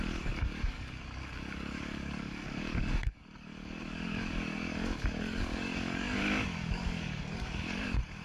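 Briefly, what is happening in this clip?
A 2010 Yamaha YZ250F's single-cylinder four-stroke engine, ridden on a dirt trail, its revs climbing and falling over and over with throttle and gear changes. Short knocks and clatter from the bike run through it.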